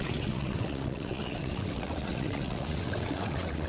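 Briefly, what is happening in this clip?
Wind rumbling on the action camera's microphone over choppy sea water, with a steady low hum underneath.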